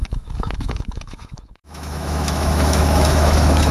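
A few scattered clicks and knocks, then from about two seconds in a John Deere tractor engine running steadily, heard from inside the cab, a low drone that grows louder.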